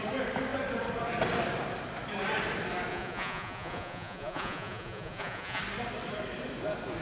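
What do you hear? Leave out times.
Indistinct chatter from players, echoing in a gymnasium, with scattered knocks of sticks and a ball on the hardwood floor and a few short high squeaks.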